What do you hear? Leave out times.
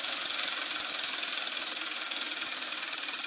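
Homemade two-cylinder solenoid engine running, its two 12-volt solenoids firing opposite each other, with a fast, even mechanical clatter.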